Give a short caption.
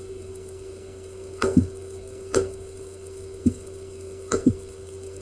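Scattered clicks of a computer mouse and keyboard.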